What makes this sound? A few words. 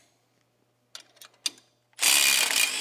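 cordless ratchet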